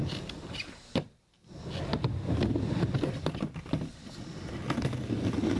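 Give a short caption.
Skateboard wheels rolling on a plywood bank ramp, a rumble that comes and goes over several runs, with sharp clacks of the board striking the wood in between.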